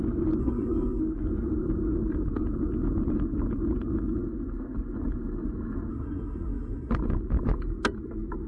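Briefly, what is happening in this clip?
Steady rumble of an e-bike's tyres and frame vibration on a rough, wet road surface, picked up through the camera's case.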